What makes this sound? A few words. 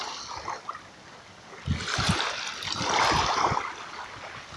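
sea waves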